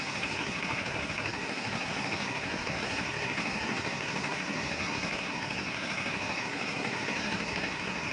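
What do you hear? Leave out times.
Horizontal band sawmill running steadily as its blade rips lengthwise through a log of red timber: a continuous machine hum with a high, even whine.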